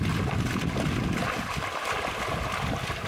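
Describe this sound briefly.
Several people stomping and wading through a shallow stream, their feet splashing water over a running-water background.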